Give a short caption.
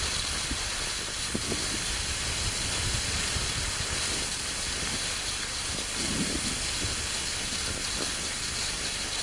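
Steady rushing hiss of skis gliding fast over snow, mixed with wind blowing on the microphone, as the skier is towed along by a dog.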